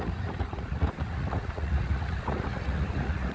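Wind buffeting the phone's microphone on a ferry's open car deck, over a steady low rumble of the ferry underway.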